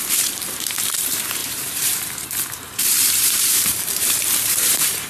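Crunching and crackling footsteps through dry undergrowth on a footpath, a dense run of small snaps and rustles that grows louder about halfway through.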